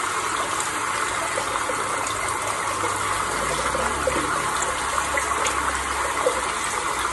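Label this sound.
water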